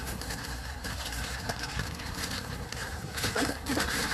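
Rustling and crackling of a piece of litter being handled and tugged loose, with a couple of sharper crackles about three and a half and four seconds in.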